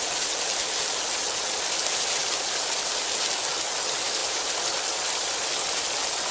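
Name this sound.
rain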